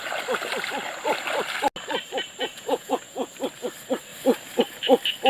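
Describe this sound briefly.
Animals calling outdoors.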